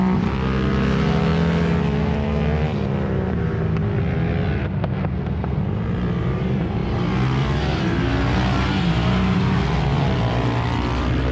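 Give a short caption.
Several dirt-track racing motorcycle engines revving hard and backing off as the bikes race around a TT track, the engine notes rising and falling and overlapping as they go through the corners and down the straights.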